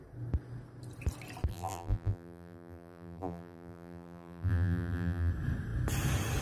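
Water dripping and splashing into a metal pot in a series of sharp drips. From about four and a half seconds in, a steady rumble with a hiss as the pot sits over a lit gas burner.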